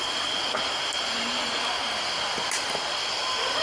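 Two short, sharp clicks about two seconds apart, over steady outdoor background noise with a faint high steady tone.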